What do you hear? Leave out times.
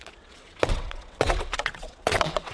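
Hatchet chopping dry dead branches off a fallen conifer.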